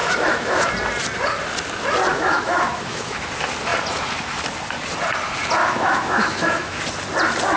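A dog whining in several short, high-pitched bouts during heelwork.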